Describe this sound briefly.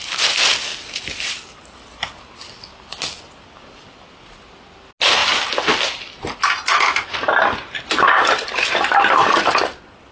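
Dry firewood sticks clattering and knocking as they are set down and stacked on rock, with footsteps crunching through dry leaf litter. Irregular crunches and knocks.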